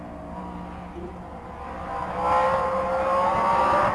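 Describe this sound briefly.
BRM V16 racing car's 1.5-litre supercharged V16 engine running under acceleration.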